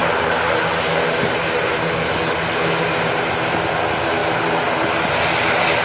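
Two turboprop engines of a DHC-6-300 Twin Otter running steadily, a droning hum with a higher whine and hiss over it. The whine grows louder over the last second or so.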